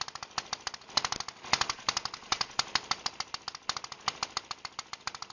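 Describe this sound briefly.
Homemade 1936 Popular Mechanics 'Midget' single-cylinder four-stroke model engine running on gasoline.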